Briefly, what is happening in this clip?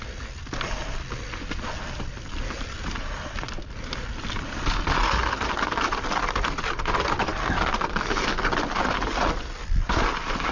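Mountain bike riding down a snowy trail: tyres hissing and crunching through snow, with the bike rattling and knocking over rough ground. A steady low rumble of wind runs on the microphone throughout.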